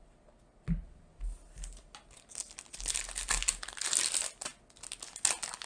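Foil Yu-Gi-Oh! booster pack wrapper crinkling and tearing as it is ripped open by hand, the crackle thickest from about two and a half seconds in. A few soft knocks of handling come first.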